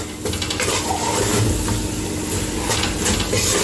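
A spoon stirring ground egusi as it fries in red palm oil in a metal pot: scattered scrapes and soft taps over a steady frying hiss, stopping abruptly at the end.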